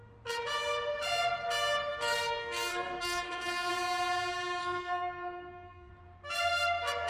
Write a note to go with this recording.
each day, since 1928 at 20.00 last post is played at the Meenenpoort in Ieper, this recordign is made on an ondinary day, it is very remarkable how fast cars start driving trough the gate again after the last post was played for that day, rememenbrence is for different worlds